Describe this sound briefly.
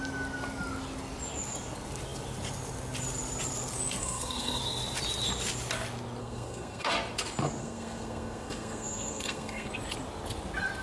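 Yard birds: small birds chirping.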